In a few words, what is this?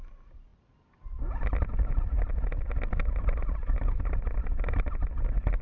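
RC car motor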